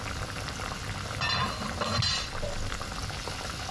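Short ribs bubbling and sizzling in the last of their cooking water, which has cooked down nearly dry in the pot. Two short clinks of cookware about a second and a half and two seconds in, the second louder.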